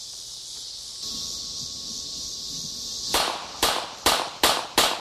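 Semi-automatic pistol firing a rapid string of about six shots, evenly spaced a little under half a second apart, starting about three and a half seconds in. Insects chirr steadily underneath.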